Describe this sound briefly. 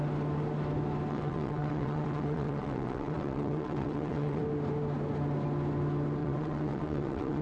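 Pull-type New Holland forage harvester chopping sorghum-sudangrass.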